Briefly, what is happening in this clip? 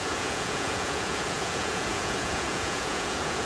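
Shequaga Falls, a tall waterfall partly sheathed in ice, pouring with a steady, even rush of falling water.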